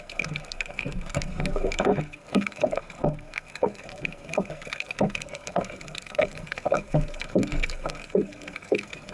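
Muffled underwater sound through a waterproof camera housing: a series of irregular knocks and pops, about one or two a second, over a low rush of moving water.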